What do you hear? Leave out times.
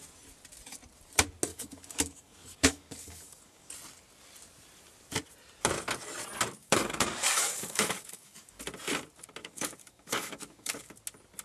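A metal-framed folding camp table being unfolded and set upright.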